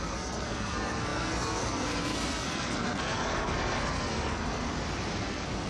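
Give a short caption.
Motor traffic passing.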